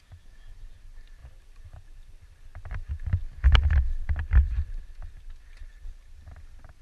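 Dirt bike riding a rough forest trail, heard from the rider's camera: a steady low rumble of engine and wind, with a burst of knocks and clatter about three and a half to four and a half seconds in as the bike jolts over bumps.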